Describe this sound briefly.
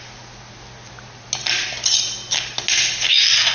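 A spoon scraping and clinking against a stone mortar and a plate in irregular strokes as pounded green mango salad is scooped out and spread.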